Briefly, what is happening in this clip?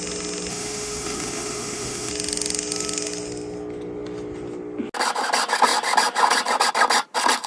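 A jeweler's rotary handpiece runs with a steady hum while its burr works a marked spot on a small silver pendant.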